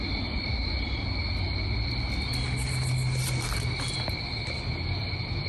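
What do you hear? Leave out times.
Crickets trilling steadily in the background, with a few scattered footsteps on grass and dry leaves as the recordist walks.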